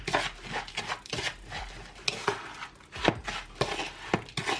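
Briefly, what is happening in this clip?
A spoon stirring and scraping a buttery biscuit-crumb mixture in a bowl, with frequent irregular clinks and knocks of the spoon against the bowl's sides.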